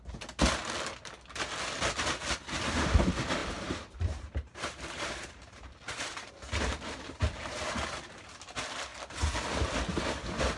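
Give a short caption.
Packing paper rustling and crinkling as paper-wrapped plastic Nerf guns are lowered into a cardboard box, in repeated bursts with occasional dull knocks against the box.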